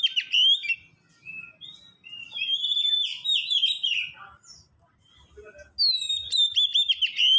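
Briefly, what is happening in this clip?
Oriental magpie-robins (kacer) singing.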